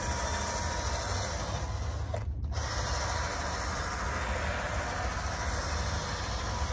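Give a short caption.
Steady whirring hiss of a handheld power tool being used on a tire.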